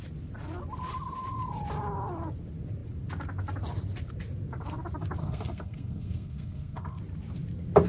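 Hens in a run clucking, with one drawn-out call that falls in pitch at its end and a few fainter calls after it, over a low steady rumble. A sharp double click near the end.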